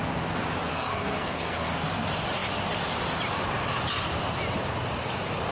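Steady open-air background hiss with a few faint, short calls, one a little louder about four seconds in.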